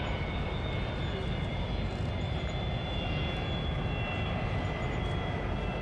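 Boeing 787-9 Dreamliner jet engines heard from the ground as the airliner banks through a flying display. The noise is a steady low rumble with a few faint, high, steady whining tones over it.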